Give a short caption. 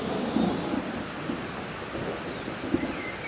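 Steady rain falling on a pond's surface, the drops pattering on the water.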